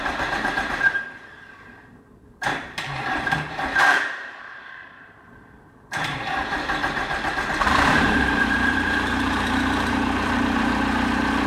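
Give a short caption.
Freshly assembled VW 1.9 TDI (1Z) four-cylinder diesel with a Land Rover 300Tdi injection pump, being started on an engine stand.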